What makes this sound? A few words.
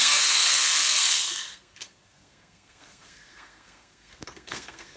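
power screwdriver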